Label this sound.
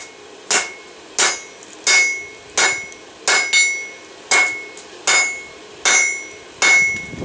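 hammer on anvil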